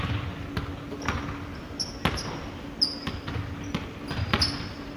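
Basketball dribbled on a hardwood gym floor: sharp, irregular bounces about once a second, mixed with short high squeaks of sneakers on the court, all echoing in a large hall. A faint steady hum sits underneath.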